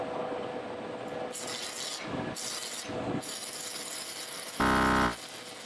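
Stick-welding arc from a 6010 electrode on a small Wetols 110/220V inverter stick welder, crackling unevenly. The welder says the machine is not really meant for 6010 and struggles to keep the arc lit. About four and a half seconds in, a short, loud buzz with a steady pitch lasts about half a second.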